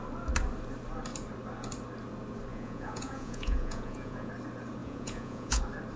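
Irregular clicks from a computer keyboard and mouse, a sharp click every second or so.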